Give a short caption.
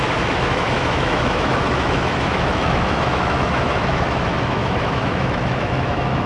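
Steady drone of idling semi-truck diesel engines across a truck stop parking lot, with a constant low hum that holds throughout.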